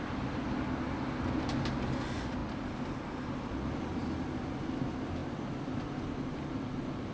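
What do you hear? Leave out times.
Motorhome driving at motorway speed, heard inside the cab: a steady drone of engine and tyre noise.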